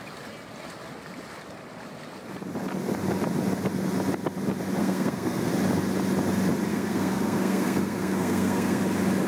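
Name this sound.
motorboat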